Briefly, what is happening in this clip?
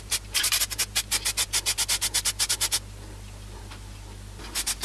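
Aerosol spray paint can being shaken, its mixing ball rattling in quick, even clicks, broken by a pause and later turning uneven, with short spray hisses.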